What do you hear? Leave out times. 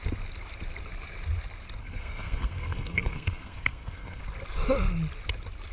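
Sea water rushing and splashing around a person in a wetsuit moving through the water, with a steady low rumble on the microphone. A few sharper slaps of water stand out.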